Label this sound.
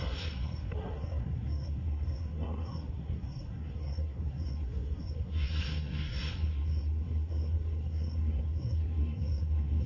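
insect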